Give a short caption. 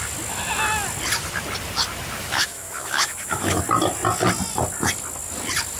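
Pigs grunting and squealing in irregular bursts.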